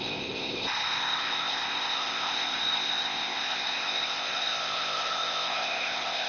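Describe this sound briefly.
An F-35's jet engine running on the ground: a steady rushing noise with a high whine on top.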